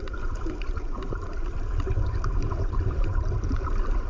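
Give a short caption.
Muffled underwater rushing and gurgling picked up by a camera in a waterproof housing as it moves through the water, over a steady low rumble with scattered faint clicks.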